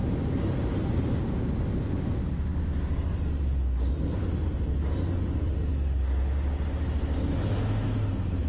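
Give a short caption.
Cummins diesel engine in a semi truck running steadily at idle with a constant deep hum, its high-pressure fuel pump freshly rebuilt with new plungers, barrels and tappets; it runs evenly and sounds good, with no check engine light.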